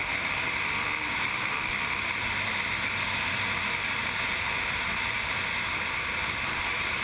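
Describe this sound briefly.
Racing quad (ATV) engine running hard at speed over a dirt track, heard from a camera mounted on the quad.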